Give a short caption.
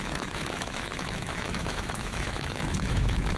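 Steady rain falling on pavement, an even hiss of drops, with low rumbles of distant cars and trucks passing.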